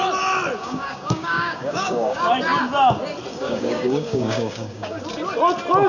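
Voices calling out and talking during a football match, with a couple of short sharp knocks.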